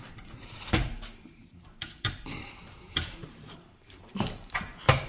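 Light, irregular clicks and taps of small rivets and aluminium parts being handled and pushed into holes in an aluminium gusset plate on a workbench, about eight in all.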